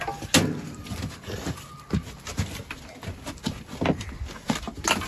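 Irregular knocks and clatter on a hard floor: animals' hooves and feet, a door and a broom knocking as the animals are herded out of a room.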